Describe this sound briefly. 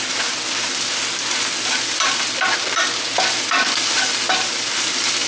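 Scrambled eggs frying faintly in a nonstick frying pan, with irregular taps and scrapes as a wooden spatula stirs and breaks them up.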